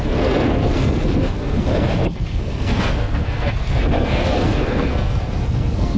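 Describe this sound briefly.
Wind buffeting the microphone of a skier moving downhill: a heavy, steady rumble.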